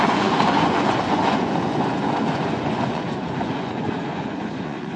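Chrysler Town & Country minivan driving away over loose volcanic cinders: a steady rumble of tyres on gravel and engine, slowly fading.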